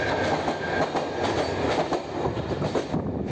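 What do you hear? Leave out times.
Electric limited express train pulling away and running past close by: a motor whine rising in pitch over wheel-on-rail rumble and clicking rail joints.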